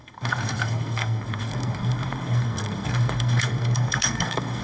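Sharp scattered clicks and taps of a plastic toy film camera being handled, over a steady low hum. The sound starts about half a second in, and the loudest clicks come singly about two thirds of the way through.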